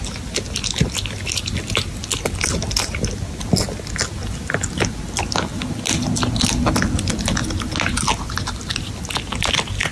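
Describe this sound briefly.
Miniature dachshund chewing a hard dried treat: faint, irregular crunches and clicks of teeth on the chew.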